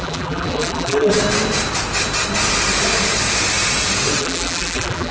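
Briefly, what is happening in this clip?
Aerosol hairspray can spraying onto hair.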